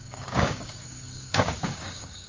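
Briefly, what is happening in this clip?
Forest insects, crickets or cicadas, keeping up a steady high-pitched drone, with scattered short clicks and knocks throughout.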